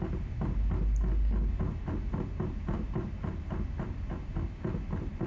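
Computer mouse scroll wheel clicking rapidly notch by notch, about six clicks a second, as a document is scrolled continuously. A brief low rumble comes in about half a second in.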